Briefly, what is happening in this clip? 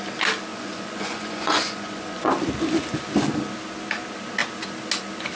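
Plastic clicks and knocks from a 12A laser toner cartridge being handled and turned over in the hands. They come at irregular intervals.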